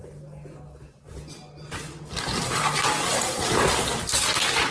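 Clear plastic bag of flat-pack furniture fittings crinkling and rustling as it is handled and torn open, with sharp clicks of small metal screws and parts, starting about two seconds in after a quiet stretch with a low hum.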